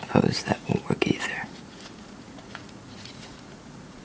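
A person's voice for about the first second and a half, words not made out, then faint clicks and rustling as latex-gloved hands turn the blocks of a wooden snake cube puzzle.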